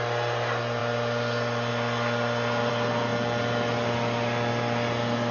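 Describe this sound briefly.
Gas backpack leaf blower running steadily at a constant speed, blowing water off a freshly washed car to dry it.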